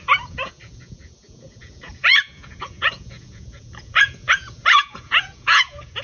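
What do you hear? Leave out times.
A small dog barking in short, sharp, high-pitched yaps, about fifteen in irregular bursts with pauses between, at a visiting wild animal it is afraid of.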